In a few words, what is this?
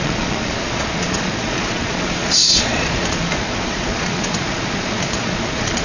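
computer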